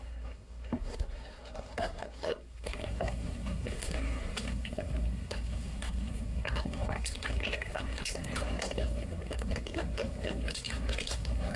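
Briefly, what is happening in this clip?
Bubble tea sipped through a wide plastic straw, with tapioca pearls chewed in between: wet sucking, slurps and small mouth clicks, close to the microphones.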